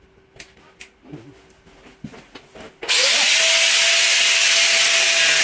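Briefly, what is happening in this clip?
A few light clicks and knocks.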